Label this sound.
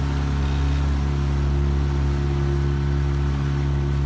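outboard motor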